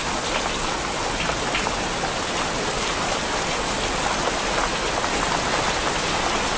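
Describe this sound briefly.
Steady rain on window glass: an even wash of rain with many small, sharp drop ticks scattered throughout.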